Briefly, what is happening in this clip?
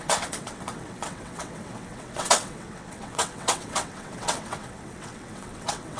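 A plastic megaminx puzzle being turned quickly by hand during a solve: irregular runs of sharp plastic clicks as its faces snap round, with short pauses between runs.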